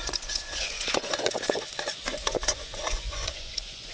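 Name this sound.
frying oil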